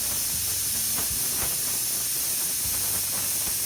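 Pressure cooker whistling: steam forcing up the weight valve on the lid and venting as one loud, steady hiss. This is one of the whistles counted while cooking dal.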